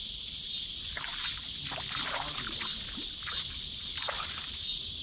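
Evening insect chorus, a steady high-pitched drone with a slight pulse, with a few short falling chirps over it, the sharpest near the end.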